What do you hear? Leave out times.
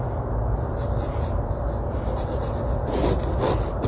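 Paintbrush strokes rubbing and scratching on a stretched canvas.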